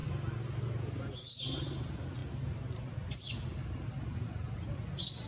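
A baby macaque squealing: three short high-pitched squeals about two seconds apart, the first the loudest, over a steady low hum.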